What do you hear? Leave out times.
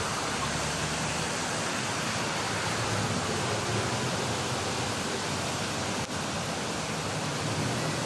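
Heavy rain pouring down onto a flooded street: a dense, steady hiss of rain and running water.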